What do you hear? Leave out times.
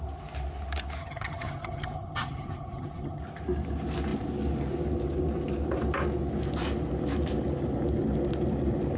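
Beech wood blocks burning in a solid-fuel boiler's firebox in a settled, steady burn.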